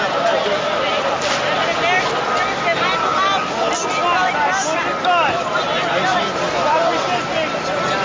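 Many voices shouting and calling over one another, indistinct, with a thin steady high tone underneath.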